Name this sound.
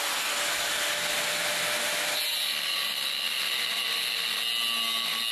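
angle grinder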